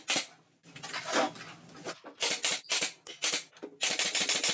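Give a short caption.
Nail gun firing rapidly in quick bursts of many shots, with short pauses between runs, fastening particleboard panels of a cabinet.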